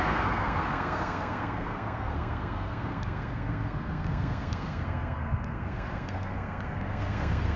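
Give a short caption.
Fire engine's diesel engine rumbling as it pulls out onto the street.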